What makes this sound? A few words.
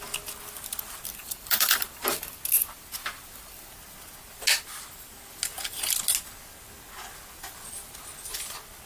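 hand tools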